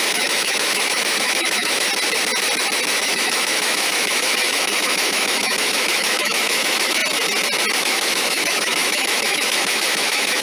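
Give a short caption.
Loud, steady radio static hissing from a spirit box scanning radio channels, played through a small portable speaker.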